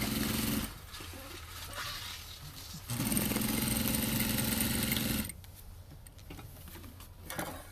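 Hakari industrial single-needle sewing machine running in two short bursts, stitching through layers of denim: the first less than a second long at the start, the second about two seconds long from about three seconds in, each a steady hum with needle clatter.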